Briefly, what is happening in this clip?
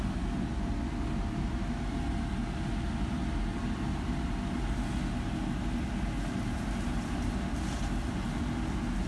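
Road sweeper truck's vacuum system running steadily at a constant level, pulling air through the hand-held suction hose and nozzle.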